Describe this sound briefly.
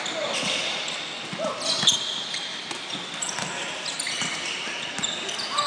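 Indoor basketball game: overlapping shouts and chatter from spectators and players.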